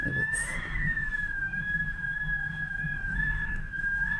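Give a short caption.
A high, clear whistle held on one nearly level note.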